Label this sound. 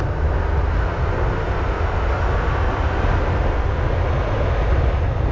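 car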